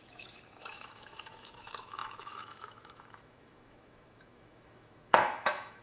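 Coffee poured from a glass measuring cup into a drinking glass, pouring and splashing for about three and a half seconds. Near the end come two sharp knocks in quick succession as the glass measuring cup is set down on the counter.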